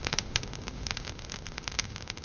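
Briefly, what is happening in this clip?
Wood fire of logs and twigs crackling, with many irregular sharp pops over a low hiss.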